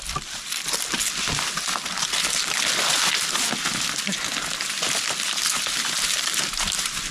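Footsteps of several people walking over stony, grassy ground, with irregular scuffs and clicks, and plastic bags and sacks rustling as they are carried.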